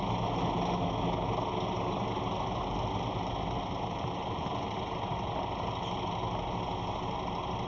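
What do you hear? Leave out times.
Heavy lorry's diesel engine idling steadily.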